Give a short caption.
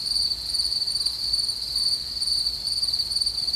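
Chorus of night insects trilling: a steady, high-pitched, finely pulsing trill with a fainter overtone above it, unbroken throughout.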